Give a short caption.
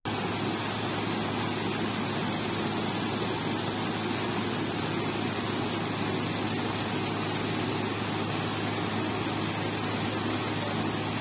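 Diesel engine of an FRM-85F track formation rehabilitation machine running steadily as the machine creeps along the track, a constant low hum with a broad mechanical din over it.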